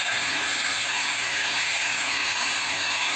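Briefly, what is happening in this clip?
Braun Series 3 ProSkin 3010s electric foil shaver running steadily with a constant buzz while cutting two-day stubble on the cheek and upper lip.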